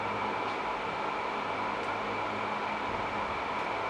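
Steady mechanical whir and hum of workshop machinery, with a low electrical-sounding drone under it and a couple of faint ticks.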